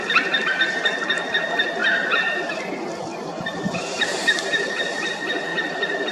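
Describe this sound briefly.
Eagle calling from a perch beside its nest.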